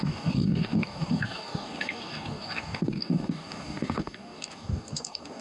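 Kayak paddle strokes through calm canal water: irregular low sloshes as the blades dip and pull, with small drips and splashes and a few sharp clicks around the middle.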